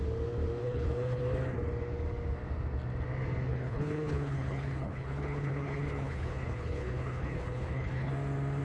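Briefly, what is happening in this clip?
Snowmobile engine running, its pitch wavering up and down with the throttle.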